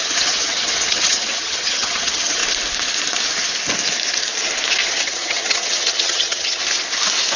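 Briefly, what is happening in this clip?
A few clicks and knocks of cookware being handled.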